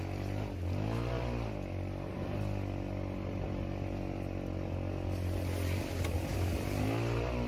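Quad (ATV) engine running under way on a trail, its pitch climbing and dropping back as the throttle is opened and eased, once about half a second in and again near the end.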